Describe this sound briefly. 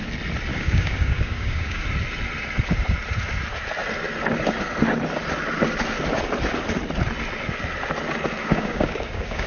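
Mountain bike ridden down a dirt trail: tyres rolling over dirt and rocks with the frame and parts knocking and rattling, and wind on the microphone. A few harder jolts stand out.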